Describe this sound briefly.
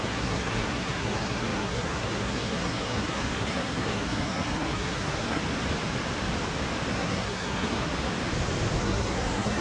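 Steady rushing of a waterfall, about 50 feet high, spilling into its plunge pool.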